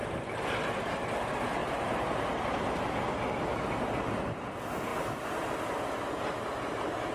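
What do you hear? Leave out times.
British Rail Class 14 diesel-hydraulic locomotive D9520, with its Paxman six-cylinder engine, running into a platform at low speed. The engine grows steadily louder as it approaches and passes close by.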